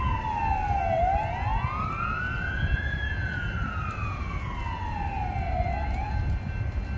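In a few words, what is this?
siren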